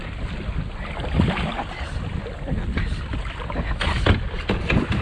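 Wind buffeting the microphone and water sloshing around a fishing kayak, with a few sharp splashes and knocks about three and a half seconds in and again a little later, as the landing net goes into the water beside a hooked salmon thrashing at the surface.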